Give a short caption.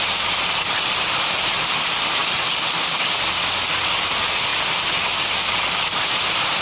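Recorded rain ambience: steady rain falling, an even hiss with faint scattered drop ticks.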